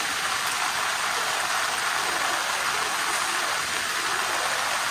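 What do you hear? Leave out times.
Steady rain falling, an even hiss without distinct drops or pauses.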